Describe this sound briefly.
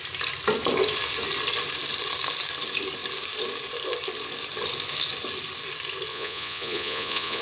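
Sliced onions sizzling in hot oil in a nonstick pot while a wooden spatula stirs them.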